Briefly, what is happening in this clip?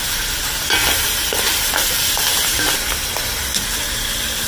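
Crabs frying in sofrito in a pot, a steady sizzle.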